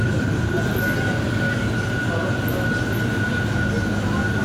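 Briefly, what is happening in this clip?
Shopping trolley rolling over a supermarket's tiled floor, over a steady store hum with a constant high-pitched whine.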